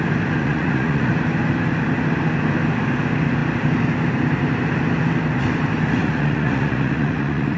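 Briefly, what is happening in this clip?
Ward LaFrance Series 2 truck engine running steadily at low revs, with a deep, even drone.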